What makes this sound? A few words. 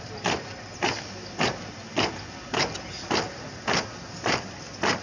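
marching footsteps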